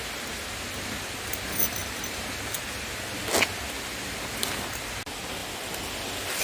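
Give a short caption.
Steady hiss of outdoor background noise, with a few brief rustles and clicks from a tactical sling pack and its strap being handled.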